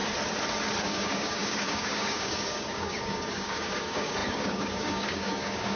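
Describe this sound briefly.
Weima ZMK40 four-shaft shredder running, its cutter shafts turning and pulling in a car tyre: a loud, steady machine noise with a constant hum and many small crackling clicks.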